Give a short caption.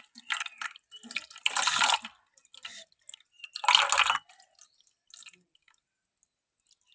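Water poured from a small metal vessel over a brass figurine into a shallow metal bowl.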